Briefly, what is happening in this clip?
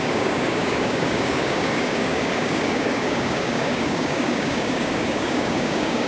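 River rapids: white water rushing steadily over rocks.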